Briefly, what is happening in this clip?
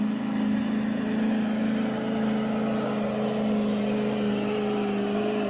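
Street diesel class pulling truck's diesel engine under full load during a pull.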